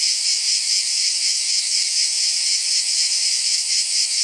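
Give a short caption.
A dense insect chorus: a fast, steady, high-pitched chirring that holds unchanged throughout.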